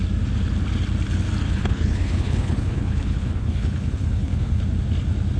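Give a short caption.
Can-Am Outlander 1000R XMR ATV's V-twin engine running at a steady pace under way.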